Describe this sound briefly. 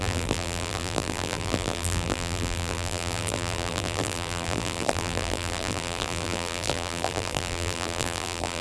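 Steady rain falling, an even hiss with frequent sharp drops striking close by at irregular moments.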